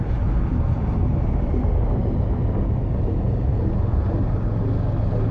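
Motorcycle riding at road speed: steady wind noise buffeting the microphone over the engine's running note. A steady low engine hum comes through more clearly from about three and a half seconds in.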